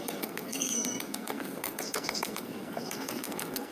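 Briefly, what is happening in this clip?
Hand hoe scraping and chopping through stony garden soil, a quick gritty crackle of small clicks coming in bursts as the blade is dragged and struck again and again. A bird chirps now and then.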